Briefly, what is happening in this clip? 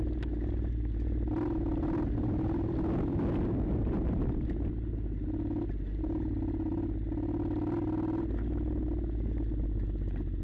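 Honda NC700's parallel-twin engine running steadily as the motorcycle rides over a rough dirt track, with scattered knocks and rattles from the bumps.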